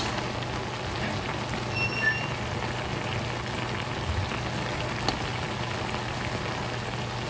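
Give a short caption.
Garlic shrimp in sauce sizzling in a wok, a steady frying hiss. Now and then a wooden spatula knocks and scrapes against the pan as the shrimp are stirred.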